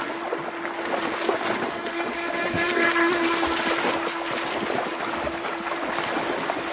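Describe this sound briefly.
Small radio-controlled jet boat running on the river: a steady, even-pitched motor and jet-pump whine that holds throughout, with water splashing around it.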